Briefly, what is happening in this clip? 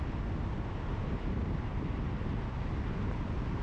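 A car driving on wet roads: steady road and tyre noise that carries on without a break.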